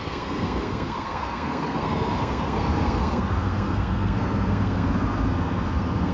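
Road traffic noise: a steady rumble of vehicles that grows gradually louder.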